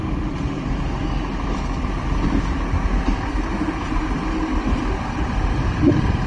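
Diesel passenger trains idling at a station: a steady low engine rumble with a held hum, and a brief knock near the end.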